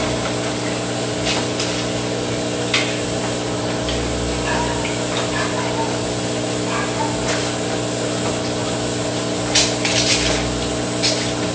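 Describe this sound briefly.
Light handling sounds of a takeout meal being served at a table: a few faint clicks and taps of utensils and plastic containers.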